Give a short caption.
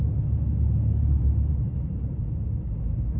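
A Scania 113 truck cruising on the highway, heard from inside the cab.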